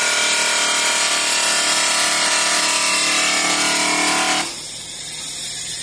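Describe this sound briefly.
Semi-automatic double-ended polishing machine running, its motor-driven polishing wheels working on stainless steel electric kettle bodies: a loud, steady whirring grind with several fixed tones.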